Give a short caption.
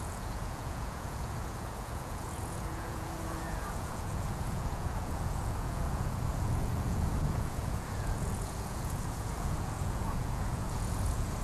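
Outdoor ambience.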